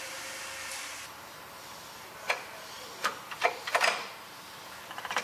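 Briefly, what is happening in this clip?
Irregular metallic clicks and clanks from the gears of a STANKO 1M63 lathe's open headstock gearbox being worked by hand, in quick clusters.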